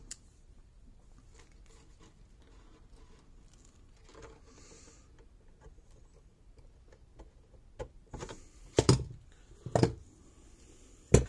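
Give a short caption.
An aerosol spray can hissing: a quick run of short spurts.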